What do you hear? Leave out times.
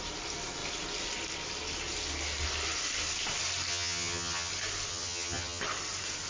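Sliced onions sizzling in hot oil in a nonstick frying pan as they are stirred with a spatula, with a few light knocks of the spatula against the pan.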